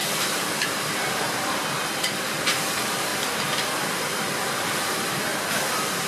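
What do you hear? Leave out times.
Racks of ribs sizzling over a wood fire on a round grill: a steady hiss with scattered sharp pops and crackles from the fat and burning wood.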